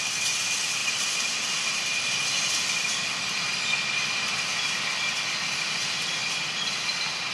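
Steady high-pitched forest ambience: an even hiss with a thin held tone running through it, unchanged throughout.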